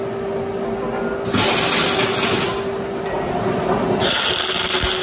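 MIG welder tacking steel angle iron: two short bursts of crackling arc about a second each, the second louder, with a steady hum underneath.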